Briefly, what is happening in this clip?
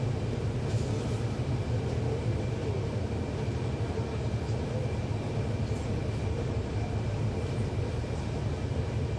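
Inside a 2011 NABI 40-SFW transit bus, the steady low rumble of its Cummins ISL9 diesel engine running, with a thin, steady high whine and a few faint rattles over it.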